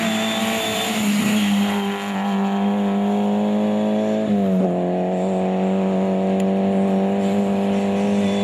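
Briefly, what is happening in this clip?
Rally car engine running hard at high, steady revs on a dirt stage.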